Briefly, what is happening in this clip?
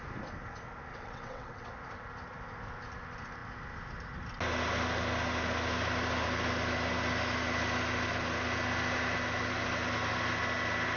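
Cat Challenger 55 tracked tractor's diesel engine running at a steady pace under load.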